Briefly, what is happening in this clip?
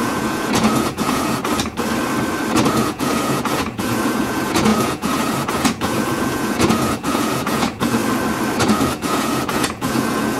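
A printer running continuously, feeding and printing pages that stack in its output tray.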